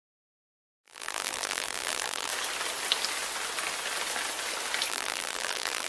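Silence, then about a second in, steady rain begins pattering, with scattered sharper drop ticks.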